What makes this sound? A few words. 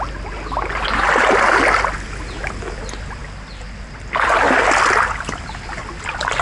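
footsteps in water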